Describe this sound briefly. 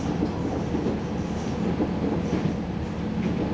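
Steady running noise inside a KiHa 40 series diesel railcar on the move: a low rumble of the diesel engine and the wheels on the rails, with a few faint rail-joint clicks.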